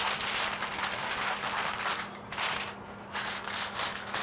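Aluminum foil crinkling and rustling in several short crackles as a sheet is handled and folded loosely over food.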